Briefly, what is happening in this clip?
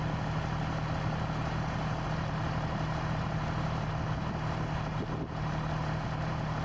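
Fire engine's motor running steadily at the scene with a constant low drone, driving the pump that feeds the hose lines.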